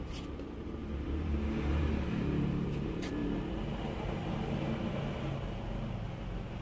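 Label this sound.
ambient noise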